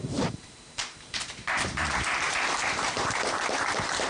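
Audience and panel applauding with hand claps, starting about one and a half seconds in and carrying on steadily.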